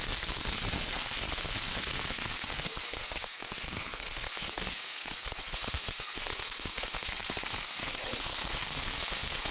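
A school of piranhas thrashing at the water surface in a feeding frenzy: continuous, loud churning and splashing made of many small crackling splashes.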